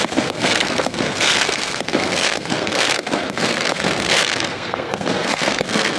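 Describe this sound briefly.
Fireworks going off in a dense, unbroken run of bangs and crackling.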